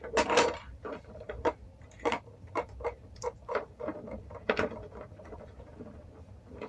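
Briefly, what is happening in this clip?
Irregular small clicks and taps of a plastic MC4 solar-cable connector being handled and its parts pushed together on the cable.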